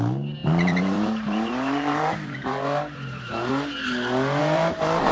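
Car engines revving hard, their pitch climbing and falling, in quick cuts from one clip to the next, with tyre squeal from drifting underneath. The sound cuts off suddenly at the end.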